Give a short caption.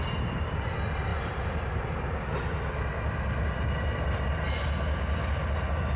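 Norfolk Southern diesel locomotives pulling an intermodal train slowly past: a steady low rumble that grows gradually louder as the train comes closer.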